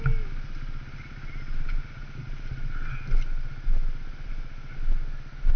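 Dual-sport motorcycle running along a dirt trail: an uneven low engine rumble with a faint steady high whine over it.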